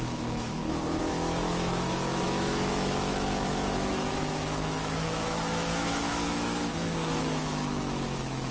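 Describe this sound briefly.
Race car engine heard loud from inside the car under racing load, its pitch climbing as it accelerates and falling as it slows, over and over, with a steady hiss of wind and road noise.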